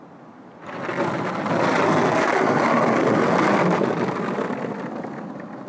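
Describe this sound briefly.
Skateboard wheels rolling past on rough pavement.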